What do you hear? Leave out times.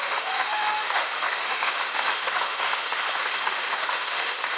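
A room full of people applauding: a long, steady round of clapping.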